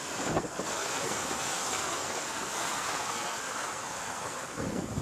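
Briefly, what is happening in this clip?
Wind and waves rushing past a sailboat under sail in choppy water, with wind buffeting the microphone.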